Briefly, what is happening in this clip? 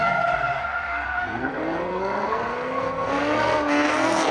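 Ford Mustang doing donuts: the engine revs up and down again and again while the spinning rear tyres skid on the asphalt.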